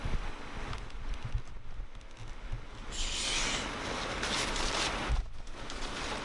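Wind buffeting the microphone: a loud, uneven low rumble that comes in gusts, with a brief hissing rush about three seconds in.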